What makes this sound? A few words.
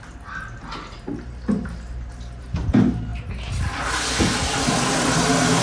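water tap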